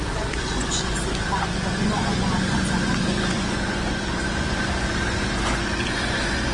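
Volkswagen Golf R's engine idling steadily, with one sharp click just after the start.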